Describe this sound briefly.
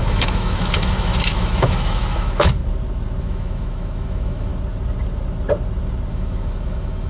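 Car engine idling, heard from inside the cabin as a steady low rumble.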